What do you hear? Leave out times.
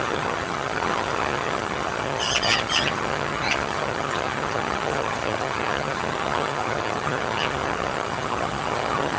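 Mountain river rushing steadily over its bed, a loud, even wash of water.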